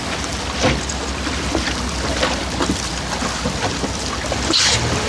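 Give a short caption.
Water splashing and lapping against a boat's hull in an unsteady patter.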